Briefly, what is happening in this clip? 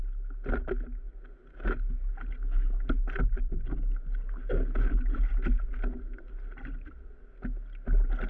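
Surfboard being paddled through choppy sea: hands stroking the water and repeated splashes close to the microphone over a heavy low rumble of water.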